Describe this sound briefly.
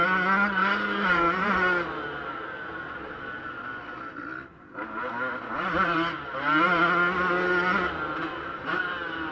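Yamaha YZ125 two-stroke motocross engine heard from the rider's helmet, revving up and dropping back again and again as the throttle is opened and shut, with a few brief dips in revs between long loud pulls.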